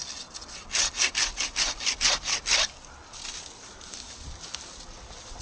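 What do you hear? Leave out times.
Curved hand pruning saw cutting small Douglas fir limbs in quick back-and-forth strokes, in four bursts of sawing with pauses between.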